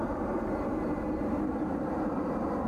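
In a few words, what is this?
engine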